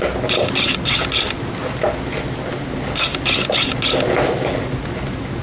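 Ribbon and shiny gift-wrap paper rustling and crinkling as hands tie a bow on a wrapped box, in two clusters of short crackles with small clicks.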